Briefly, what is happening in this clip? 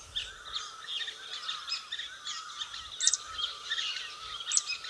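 Dense, continuous chirping and twittering of small birds.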